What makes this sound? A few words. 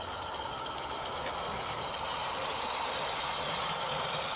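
model steam locomotive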